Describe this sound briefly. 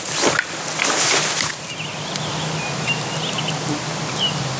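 Wild turkeys gobbling.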